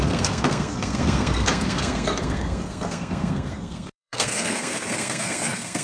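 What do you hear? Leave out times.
Twin-shaft industrial shredder tearing up scrap metal: a continuous, dense crunching and clattering of steel being ripped apart between the cutter hooks.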